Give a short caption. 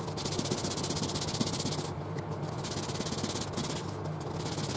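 Hand sanding the edges of a small wooden vase with sandpaper: a scratchy rasping hiss in runs of back-and-forth strokes with short pauses between them, breaking and rounding off the sharp edges.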